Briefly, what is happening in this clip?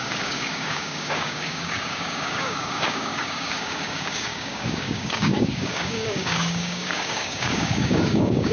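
Roadside traffic and street sound: a car passes on the tarmac road while faint voices carry.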